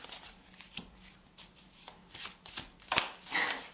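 Tarot cards being shuffled by hand: a run of quick card flicks and slaps that thins out in the middle and picks up again over the last couple of seconds, with one sharper snap about three seconds in.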